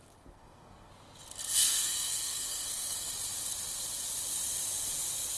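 Fine sand pouring from a plastic container into a clear bottle of small toys: a brief trickle at the start, then a steady hiss of sand streaming in from about one and a half seconds in.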